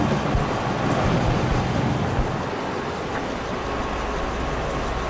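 Steady outdoor field noise of a constant rushing hiss over a low rumble, with no distinct events.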